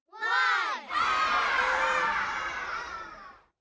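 A single high child's call, then a group of children cheering and shouting together, fading out shortly before the end.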